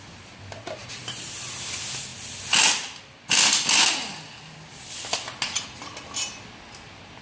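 Pneumatic impact wrench loosening 14 mm bolts on a car's upper control arm, fired in two short bursts about two and a half and three and a half seconds in, the second one longer. A few light knocks follow.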